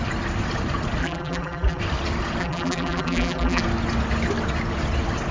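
A small stream trickling over stones: a steady, even sound of running water.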